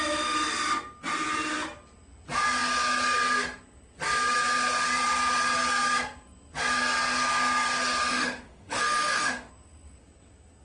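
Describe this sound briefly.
Axis drive motors of a DIY CNC milling machine moving the axes in short jogs.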